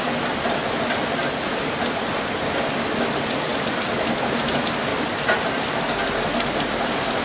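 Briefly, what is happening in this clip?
Steady rain falling, an even hiss.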